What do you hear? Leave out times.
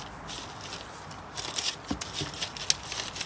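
Armoured cable being pulled by hand through plastic underground ducting, scraping and rasping against the duct in a run of separate pulls, with small clicks in between.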